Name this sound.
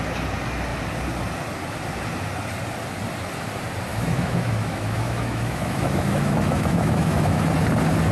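jeep engine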